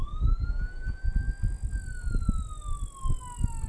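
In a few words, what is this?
siren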